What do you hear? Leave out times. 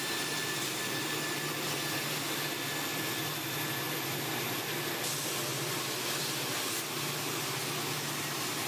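Norfolk Southern SD40E pusher locomotives working at full throttle as they pass, shoving a loaded coal train up a steep grade.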